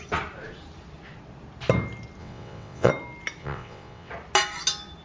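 A stainless-steel saucepan and a metal fork clink against a ceramic bowl as instant ramen is tipped out of the pan and served. There are about seven sharp clinks at uneven intervals, some ringing briefly.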